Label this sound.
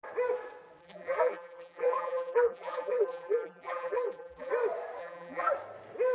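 dog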